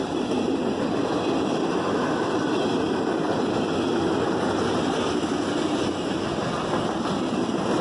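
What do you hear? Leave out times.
Freight cars rolling past close by: a steady rumble and clatter of steel wheels on rail.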